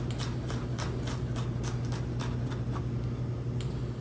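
Chef's knife mincing shallot on a wooden cutting board: faint, quick, even taps of the blade on the board, about four a second, that stop about three seconds in, with one more tap near the end.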